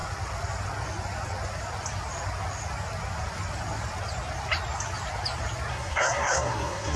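Two short, high yelps from a canid, a third of a second apart, about six seconds in, over a steady low rumble.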